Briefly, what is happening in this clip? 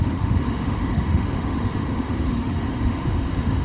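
Trenitalia E.464 electric locomotive standing at the platform with its machinery running: a steady low rumble with a steady high electrical whine on top.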